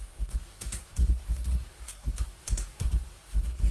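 Typing on a computer keyboard: irregular keystrokes, about three a second, each a dull thud with a faint click.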